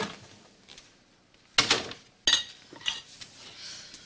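Dishes and cutlery clinking and clattering in a few separate sharp strokes, the loudest two near the middle.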